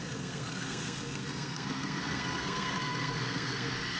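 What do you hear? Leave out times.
Electric drill running under load with a spot weld cutter bit, cutting out a spot weld in the steel factory engine mount bracket.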